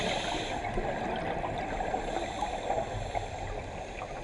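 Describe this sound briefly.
Scuba diver breathing through a regulator underwater.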